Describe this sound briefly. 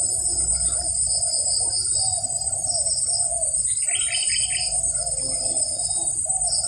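Insects trilling steadily at a high pitch.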